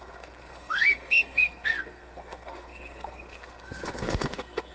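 A four-note whistled tune, a rising note followed by three short notes, then faint thin whistled tones from mockingjays. Near the end comes a brief rush like a bird's wings flapping.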